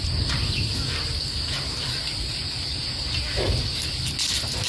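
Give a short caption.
Steady high-pitched drone of insects such as crickets or cicadas.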